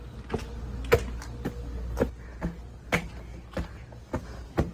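Footsteps on a steep concrete alley, about two steps a second, each a short scuffing tap.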